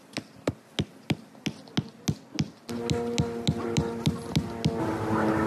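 Hammer driving a wooden stake into sandy ground: a steady run of light strikes, about three a second, stopping about four and a half seconds in. From about two and a half seconds in, a fly buzzes close by.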